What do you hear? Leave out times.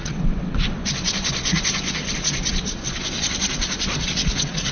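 Hand spice grinder grinding seasoning onto raw meat, a faint rapid gritty crackle.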